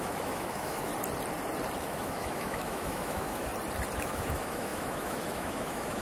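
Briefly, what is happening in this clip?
A river flowing steadily over a shallow, stony bed.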